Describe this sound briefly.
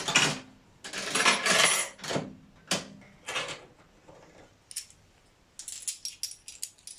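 Old Bryans Elevenses penny slot machine being played: coins dropping in, the lever working and the mechanism clattering.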